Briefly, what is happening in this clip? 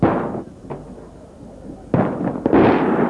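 Traditional Maltese aerial firework shells bursting overhead in quick succession.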